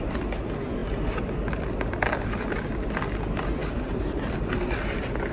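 Black cardboard packaging being handled and pried open by hand: faint rubbing and scraping with a few light taps, over a steady low background hum.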